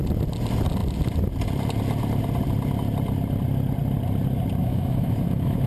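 Motorcycle engines running steadily as a group of sport bikes rides together, with the camera bike's own engine loudest and close, heard from a mount on its fuel tank.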